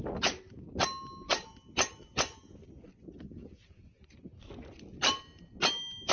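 A pair of single-action revolvers fired at steel plate targets. Five shots come about half a second apart, each followed by the ring of the hit steel plate. After a pause of about two seconds, four more shots follow from the second revolver.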